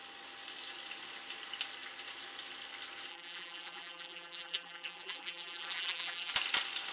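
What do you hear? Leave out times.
Tofu cubes frying in hot oil in a pan: a sizzle that starts abruptly and builds.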